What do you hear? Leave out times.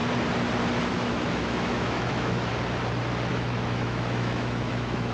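Steady hiss of blank VHS tape with a low, steady mains hum underneath, from a commercial-break gap in a VHS transfer.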